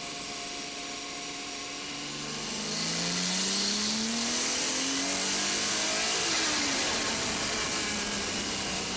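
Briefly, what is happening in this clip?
Nissan RB25DET Neo turbocharged straight-six engine driving under load, heard through a microphone in the engine bay.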